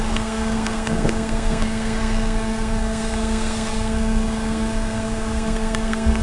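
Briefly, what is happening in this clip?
Steady electrical mains hum with a few overtones, and a few faint clicks.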